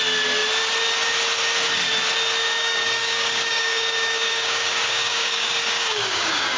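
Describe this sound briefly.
Corded electric drill running at full speed, spinning the DBB Morticer's faceplate cutter into a door edge to cut the latch faceplate recess. The steady whine holds with small dips.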